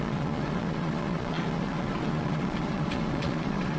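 Classroom room tone: a steady low hum, with a few faint clicks about one and a half seconds in and again after three seconds.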